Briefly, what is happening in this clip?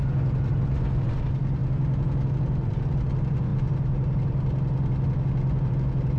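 Detroit Diesel engine of a Peterbilt 379 truck running at a steady, unchanging speed, a constant low drone.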